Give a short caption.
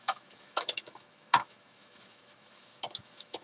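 Computer keyboard typing in quiet, sparse key clicks.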